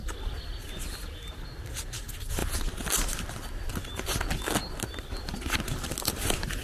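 Footsteps through grass and weeds, with scattered crunches and one sharp click about two and a half seconds in, the loudest sound.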